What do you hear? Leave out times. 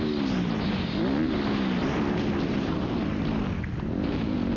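Honda motocross dirt bike engine revving hard and rolling off over and over.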